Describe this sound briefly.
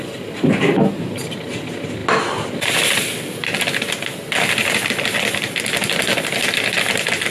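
Silicone spatula working damp okara and sugar in a bowl.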